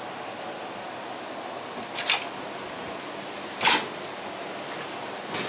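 A metal equipment-rack door being opened and handled: three sharp metallic clicks and knocks of its latch and panel, the loudest about three and a half seconds in, over a steady background hiss.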